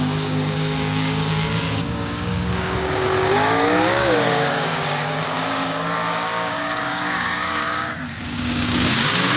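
Mud drag racing trucks running at high revs down a dirt track, the engine note sweeping up and back down about three and a half seconds in. The sound dips briefly near the end.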